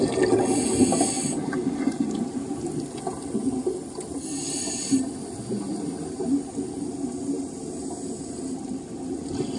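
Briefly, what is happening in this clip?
Underwater recording of a scuba diver's breathing.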